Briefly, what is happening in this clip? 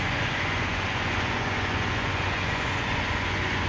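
Steady road traffic noise: a low vehicle rumble under a hiss.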